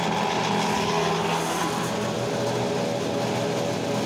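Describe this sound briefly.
Motor-driven wet dhoop cutting machine running, its screw auger pushing incense dough through: a steady mechanical hum with a rattle.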